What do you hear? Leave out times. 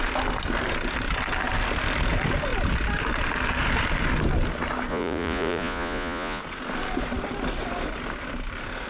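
Mountain bike riding over a dirt and rock singletrack trail: knobby tyres rolling, with scattered clicks and knocks from the bike rattling over bumps.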